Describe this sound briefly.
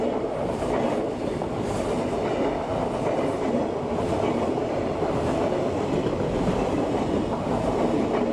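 EF64 1000-series electric locomotive hauling a freight train, growing louder as it approaches.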